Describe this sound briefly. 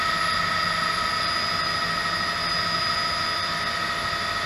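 Bell 206B3 JetRanger helicopter's Allison 250 turboshaft engine and rotor running on the ground, a steady high turbine whine over rotor and engine noise.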